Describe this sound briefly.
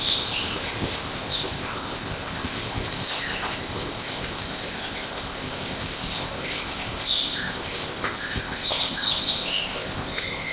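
A steady, high-pitched chorus of crickets or similar insects, with scattered short falling chirps from birds.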